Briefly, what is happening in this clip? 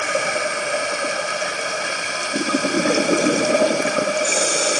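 Scuba diver breathing underwater through a regulator.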